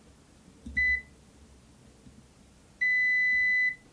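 Continuity buzzer of a UNI-T UT195DS multimeter beeping as its probes touch pins on a circuit board. There is a brief blip about a second in, then a steady beep from about three seconds in. The steady beep signals a near-zero-resistance connection between the probed points.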